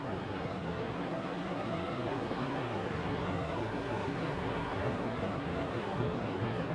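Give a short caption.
Rough winter surf of the Sea of Japan breaking over a rocky shore.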